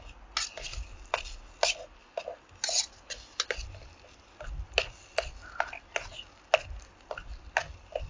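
Metal utensils stirring and scraping in a lightweight metal camping pan, with irregular sharp clinks about once or twice a second and dull knocks from the pan being handled.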